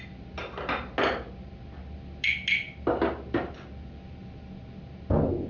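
Hand percussion struck in turn: a few sharp clicks of rhythm sticks, more knocks around two and a half to three and a half seconds in, then a single deep hit on a large frame drum that rings out briefly.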